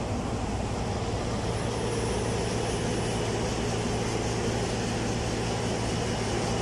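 Claas combine harvester running steadily while its unloading auger pours rapeseed into a trailer, with the tractor's engine running alongside; a constant machine drone with a low hum.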